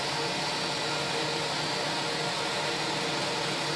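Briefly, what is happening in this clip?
Parked Airbus A320 jet airliner's turbines running steadily.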